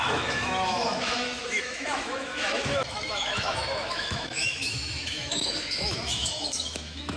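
A basketball bouncing several times on a hardwood gym court during a pickup game, with players' voices calling around it.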